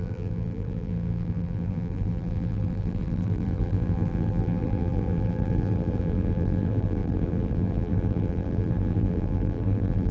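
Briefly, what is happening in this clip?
Airbus A319's twin IAE V2500 turbofans heard from the cabin over the wing at taxi thrust.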